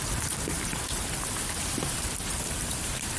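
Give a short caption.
Steady rain falling, an even hiss with individual drops ticking sharply on a surface.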